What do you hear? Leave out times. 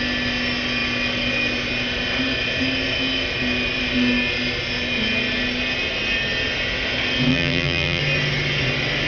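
Blade mCX coaxial micro helicopter's small electric motors and rotors running in a hover: a steady whine whose pitch steps slightly up and down.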